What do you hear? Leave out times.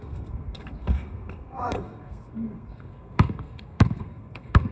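A basketball bouncing on asphalt.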